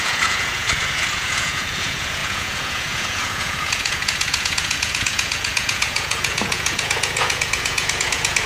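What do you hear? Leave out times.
Battery-powered Plarail toy trains running on plastic track: a steady motor whir with rattling.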